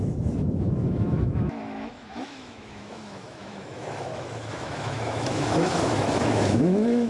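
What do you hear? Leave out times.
Ford Escort Mk2 rally car engine revving hard, its pitch climbing and dropping again and again as it changes gear.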